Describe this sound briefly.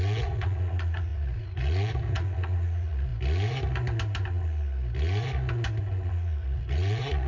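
Porsche Macan 2.0T's turbocharged four-cylinder engine revved again and again through an aftermarket stainless turboback exhaust with catalytic downpipe.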